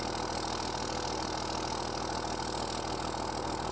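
A second-generation Dodge Ram's 5.9 Cummins inline-six turbodiesel idles steadily through a straight-pipe MBRP exhaust, heard at the tailpipe. The engine is still cold from a start at about 20 °F and stays at its normal low idle, without kicking into high idle.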